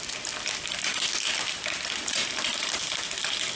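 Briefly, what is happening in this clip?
Eggs frying in oil in a small pan.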